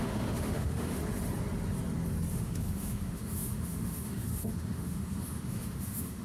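Steady low outdoor rumble, with a brief knock about a second in and another short knock a little before five seconds.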